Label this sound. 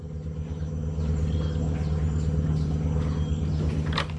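engine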